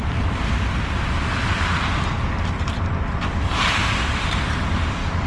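Concrete mixer truck's diesel engine running steadily with a low rumble while the drum discharges concrete down the chute. A rushing hiss swells and fades midway.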